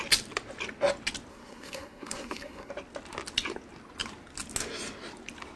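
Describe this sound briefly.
Close-up crunching and chewing of crispy deep-fried food (chicharon bulaklak, bagnet and shrimp), with sharp, irregular crunches that bunch into clusters of bites.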